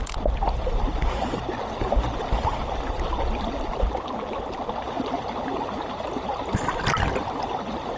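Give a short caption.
Creek water heard underwater through a GoPro's waterproof housing: a steady, muffled hiss of flowing water.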